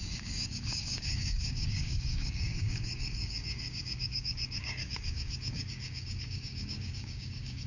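Insects chirping outdoors, a steady, rapid high-pitched pulsing, over a faint low rumble.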